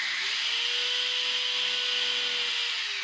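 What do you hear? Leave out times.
Small knocks and clicks of a terminal block being handled and held against the machine's cover panel.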